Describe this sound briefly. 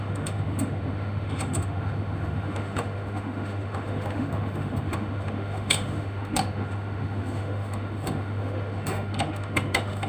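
Small scattered clicks and taps as a screw and a ceramic lamp holder are fitted by hand into a metal desk-lamp shade.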